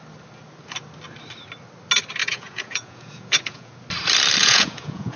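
Light clicks and taps of metal tools on the rail, then a short, loud run of a battery-powered hand tool about four seconds in.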